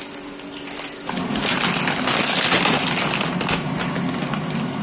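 Plastic bags crinkling and rustling as they are handled, with many small crackles and clicks. It is loudest about two to three seconds in.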